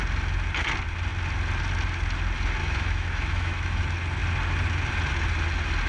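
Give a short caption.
Mini cup race car's engine running steadily at low speed as the car rolls along a dirt and gravel surface, heard close up with a deep steady hum.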